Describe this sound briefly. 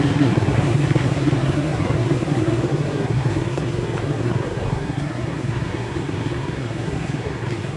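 A motor vehicle's engine running with a steady hum.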